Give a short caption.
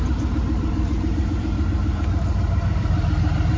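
1987 Chevrolet El Camino SS's 305 HO small-block V8 idling steadily, its exhaust pulses rumbling out of the side-skirt exhaust.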